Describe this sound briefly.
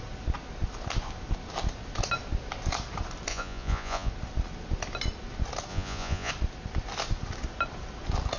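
Crisp cooked bacon being snipped into pieces with kitchen shears over a mixing bowl.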